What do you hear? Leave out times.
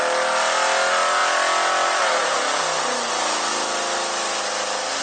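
Race-built 462 cubic inch Pontiac V8 with three two-barrel carburetors running on an engine dyno.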